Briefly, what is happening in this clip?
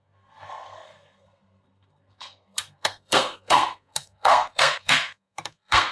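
Small neodymium magnetic balls snapping onto one another in sharp, irregular clicks.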